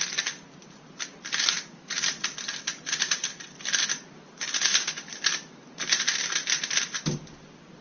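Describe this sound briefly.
Thunderclap v3 M magnetic 3x3 speedcube turned very fast, making rapid runs of sharp plastic clicks broken by brief pauses, with a few dull knocks in between.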